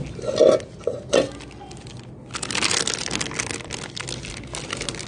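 Two soft knocks, then thin polythene sheet crinkling and rustling from about halfway through as hands press and smooth it over a round of potato papad dough.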